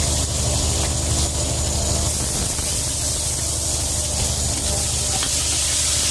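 A fishing boat's engine runs steadily with a low drone. Over it is an even hiss from the onions and garlic cooking in oil in a pot on a gas burner.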